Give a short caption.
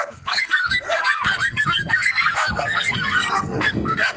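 Several dogs barking without pause, many barks overlapping, as they hold a cornered lizard at bay.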